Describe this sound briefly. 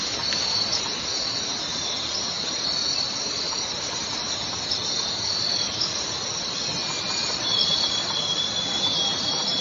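Crickets trilling steadily.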